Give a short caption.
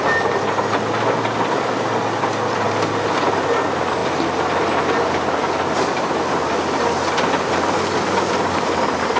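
Extec S-5 mobile screening plant running as it sieves black soil: a steady, dense mechanical rattle over a diesel drone. A Cat 950H wheel loader's diesel engine works alongside.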